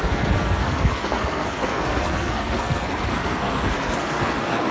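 Floodwater rushing fast down a street, a steady churning roar of fast-moving water.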